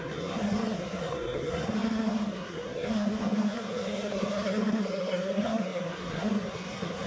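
FPV freestyle quadcopter's brushless motors whining steadily, their pitch swooping up and down again and again as the throttle changes.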